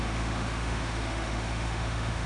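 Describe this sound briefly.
Engine idling steadily with a constant low rumble and hum that does not change in pitch or level.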